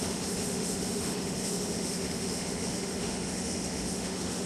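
A fishing boat's onboard engine running steadily with an even, unchanging low hum.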